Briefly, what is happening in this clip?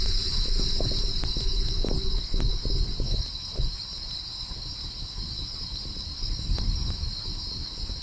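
Computer keyboard keystrokes as clicks at an irregular pace, mixed with heavy low thuds and rumble on the microphone.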